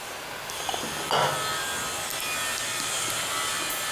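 A metal spoon clinks once against a stainless steel mixing bowl about a second in, with a few faint light taps around it, over quiet room tone.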